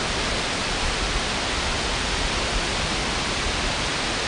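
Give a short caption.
Steady rushing of a river waterfall and the rapids below it, an even white-noise roar with no breaks.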